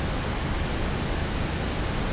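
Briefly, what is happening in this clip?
Steady, even hiss of a pink-noise-like relaxation sound track.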